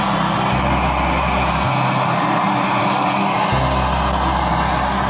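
Handheld butane torch burning with a steady hiss, its flame played over wet acrylic pour paint to bring up more cells.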